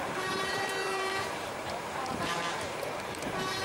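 A vehicle horn sounding in several blasts: a long one near the start, a short one past the middle and another near the end, over the chatter of people.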